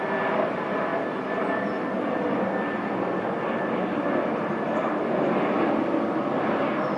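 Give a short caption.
Airplane engines running, growing steadily louder as the aircraft comes closer.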